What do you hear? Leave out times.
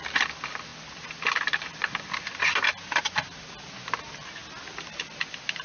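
Hard plastic packaging of a phone case being opened and handled.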